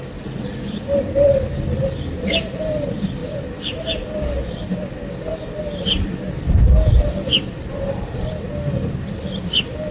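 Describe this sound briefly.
Pigeons cooing in a low, wavering series.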